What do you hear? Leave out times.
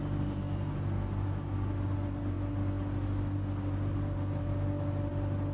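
Steady machine hum with several constant low pitched tones, running evenly throughout.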